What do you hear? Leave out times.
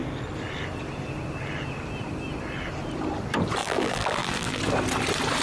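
A hooked bass being fought and landed from a small boat.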